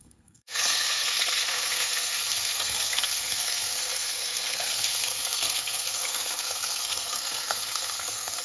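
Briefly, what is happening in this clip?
A knife scraping scales off small fish in a steel bowl of water, in many quick strokes.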